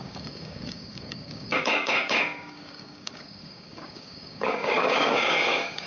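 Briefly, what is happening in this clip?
Crickets chirping steadily.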